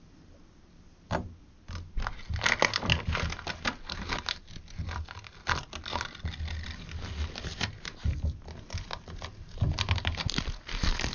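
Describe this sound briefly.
Masking tape and masking paper crinkling and tearing as they are handled and pressed onto a small diecast model car body.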